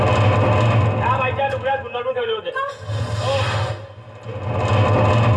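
Actors' voices coming through a stage loudspeaker system, laid over a loud, steady low rumble that eases off briefly a little past the middle.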